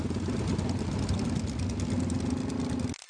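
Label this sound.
motorcycle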